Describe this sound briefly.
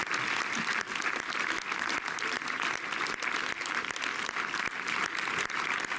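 An audience applauding: many hands clapping in a dense, even patter that holds steady.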